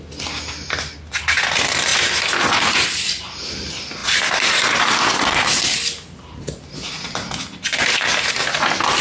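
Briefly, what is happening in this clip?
Magazine pages being turned by hand.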